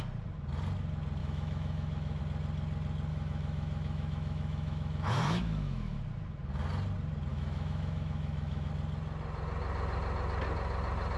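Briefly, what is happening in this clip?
Diesel semi-truck engines running, typical of Detroit Diesel two-strokes, in several clips one after another; the sound changes abruptly a few times.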